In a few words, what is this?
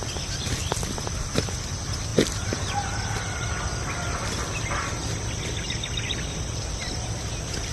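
poultry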